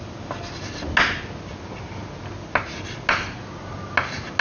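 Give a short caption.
Chalk writing on a chalkboard: irregular sharp taps and short scratching strokes as numbers and symbols are written out.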